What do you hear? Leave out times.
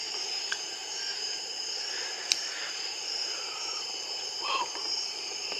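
Evening insect chorus: several steady, high-pitched cricket-like trills layered over one another.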